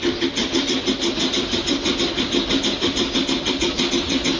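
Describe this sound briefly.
Double Fairlie narrow-gauge steam locomotive working up a gradient, its exhaust chuffing in fast, even beats that grow louder as it draws near and passes.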